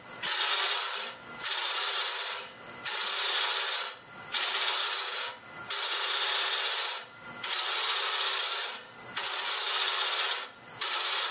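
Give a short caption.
Cutter of a Jamieson boring bar hollowing the inside of a spinning mesquite vessel on a wood lathe.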